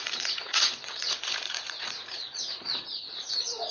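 A syringe's plastic packet crinkling as it is opened, with one sharp rip about three-quarters of a second in. Chicks peep steadily in the background.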